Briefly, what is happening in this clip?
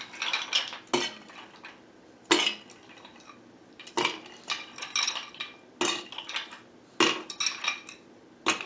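Ice cubes dropped by hand into a metal cocktail shaker.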